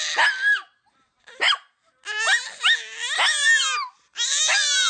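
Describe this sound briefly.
Baby squealing and laughing in a string of high-pitched bursts.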